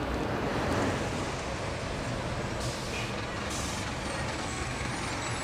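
City street traffic with a heavy vehicle's engine running steadily. Two short hisses come about two and a half and three and a half seconds in.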